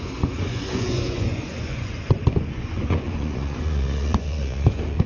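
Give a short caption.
Fireworks going off in irregular sharp bangs.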